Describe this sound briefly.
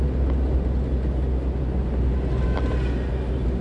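Heavy low drone of a truck engine and road noise heard from inside the cab while driving.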